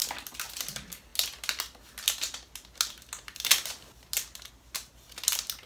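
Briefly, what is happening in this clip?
Plastic packaging film on a drone's remote controller being picked at by fingers, crinkling and clicking in short, irregular crackles.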